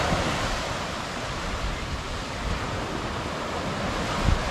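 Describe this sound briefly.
Small waves breaking and washing up a sandy beach.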